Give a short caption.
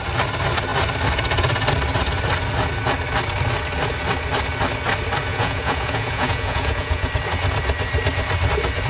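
Water splashing from a drain pipe into a bucket, with a few sharp knocks as a quarter-inch drain cable is fed in by hand.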